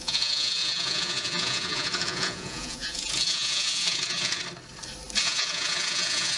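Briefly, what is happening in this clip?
A bowl gouge cutting into a wet cherry-wood bowl blank spinning on a wood lathe: a loud, steady rough cutting noise over the lathe's hum, broken by several short pauses in the cut.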